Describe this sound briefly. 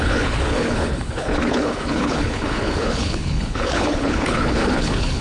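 Wind buffeting the microphone and tyres running over dirt as a mountain bike is ridden, a steady rough rush that starts suddenly, with a few sharp clacks from the bike over bumps.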